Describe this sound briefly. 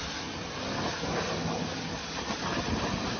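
Hyundai HYB80 electric pressure washer running, its jet hissing steadily as it sprays water onto a car's tyre and alloy wheel.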